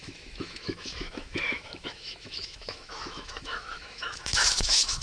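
A dog panting right up against the microphone in a run of quick breaths, with a louder breathy rush about four seconds in as its muzzle comes close.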